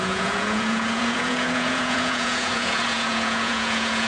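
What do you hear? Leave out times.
Nissan Skyline R31's straight-six engine held at high revs during a burnout, with the rear tyres spinning and squealing.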